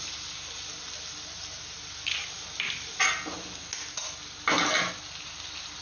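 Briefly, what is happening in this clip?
Drumstick leaves sizzling steadily in hot oil in an aluminium pan.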